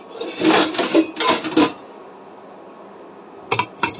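A glass cooking lid is handled with rattling and clattering for about a second and a half, then set down on the rim of a metal frying pan with two sharp clinks near the end.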